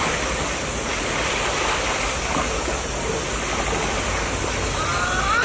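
Wild forest ambience: a steady high-pitched insect drone over a low hiss, with faint rustling. Near the end a bird gives a short call of quick gliding notes.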